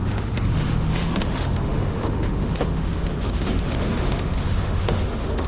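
A steady low hum with scattered light clicks and knocks over it.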